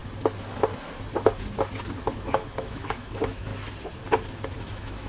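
Thick, creamy carbonara sauce with diced meatballs being stirred with a wooden spatula in a frying pan, giving short wet squelching pops, about two or three a second.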